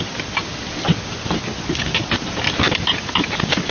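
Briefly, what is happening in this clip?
Irregular metallic clinks and ticks of a half-inch NPT tap being turned by hand with an adjustable wrench in a turbo oil-drain flange, with the wrench and tap knocking and scraping on the metal.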